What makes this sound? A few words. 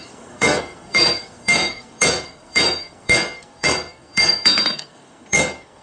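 hammer on anvil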